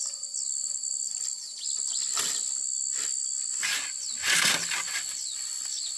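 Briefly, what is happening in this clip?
Insects chirring steadily at two high pitches.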